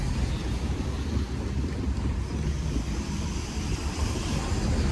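Wind buffeting the microphone: a steady, uneven low rumble with a hiss above it.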